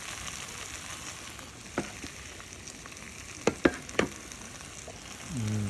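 Roast pork and vegetables sizzling in an aluminium pot just uncovered, a steady hiss. There is one sharp knock a little before the middle and three quick knocks soon after.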